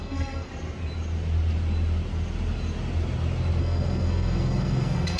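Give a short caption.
Steady low engine rumble, like a vehicle idling close by.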